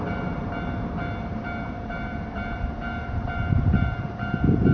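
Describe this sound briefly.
Japanese level-crossing warning bell ringing in a steady, rapid ding pattern while a Keio Line commuter train passes over the crossing.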